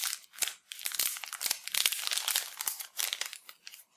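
Packaging wrapper crinkling and tearing as it is ripped by hand off a coiled in-ear headset, in a quick irregular run of crackles that thins near the end.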